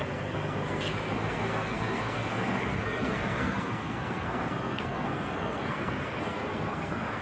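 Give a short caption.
Busy city street traffic: a steady wash of passing cars.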